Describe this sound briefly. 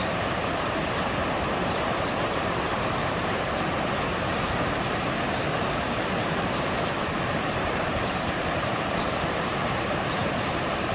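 Steady rushing outdoor noise.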